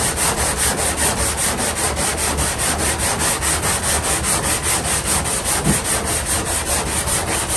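Sandpaper on a hand sanding block rasping back and forth over body filler on a steel truck hood, in quick, even strokes about five a second. The filler is being levelled with light pressure to smooth out the small step between bare metal and the old paint.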